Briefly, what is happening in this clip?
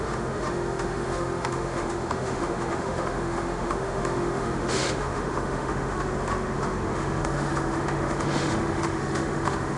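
Hooves of two harness horses clip-clopping on a wet tarmac road as they trot, a rapid run of sharp hoofbeats. Under them runs the steady hum of car engines following behind.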